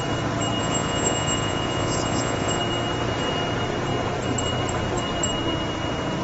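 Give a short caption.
Wind chime tinkling now and then.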